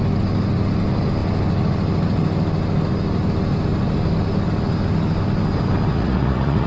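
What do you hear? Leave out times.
Propeller aircraft engine droning steadily at a constant pitch, heard close up from on board.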